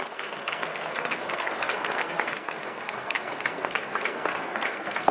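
Large crowd applauding in a stadium: a dense wash of many hands clapping, easing slightly about halfway through.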